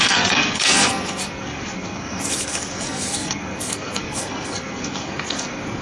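Rustling and knocks of paper and chair handling as a person sits down, with two loud sharp clicks in the first second, then steady hiss with scattered faint ticks of paper being handled.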